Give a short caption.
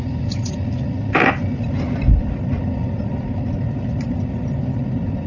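Kitchen prep sounds with no talk: a few sharp clinks over a steady low hum.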